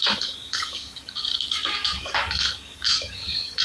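Chewing of French fries: wet mouth sounds with many short, sharp clicks, along with fingers picking fries from a bowl.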